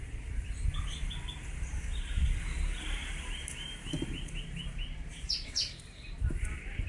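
A bird chirping in a rapid run of short notes, followed by a couple of sharp high calls. Underneath, a low rumble and a few light knocks from small reel parts being handled and screwed together.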